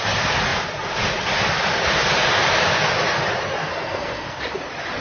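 Heavy storm rain and strong wind making a steady, loud roar, with wind buffeting the phone's microphone. It eases slightly near the end.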